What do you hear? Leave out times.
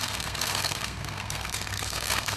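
Clear plastic bag of tiny plastic building bricks crinkling and crackling as it is squeezed and turned in the hands.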